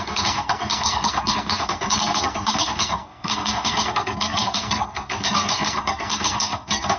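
A fast, even run of sharp clicks, like typing on a keyboard, about five a second, in two stretches with a short break near the middle, fading out about a second before the end.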